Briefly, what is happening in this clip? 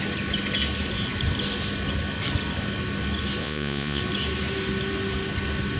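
Steady outdoor background noise: a low rumble with a faint constant hum and no distinct event.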